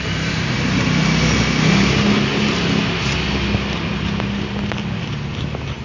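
A passing motor vehicle's engine hum, swelling to a peak about two seconds in and fading away, with two light clicks near the end.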